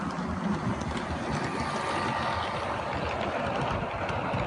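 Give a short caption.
Bachmann OO gauge Class 47 model locomotive and its Mk1 and Mk2 coaches running past on model track. Wheels click and rattle over the rail joints alongside the motor's whir.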